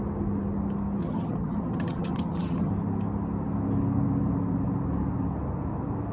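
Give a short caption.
Steady low rumble of distant road traffic.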